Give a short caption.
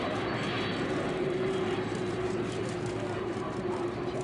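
Jet airliner engines running, a loud steady rush of noise with a humming tone.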